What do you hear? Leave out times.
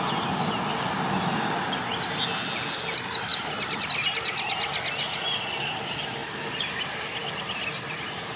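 Yellow warbler singing.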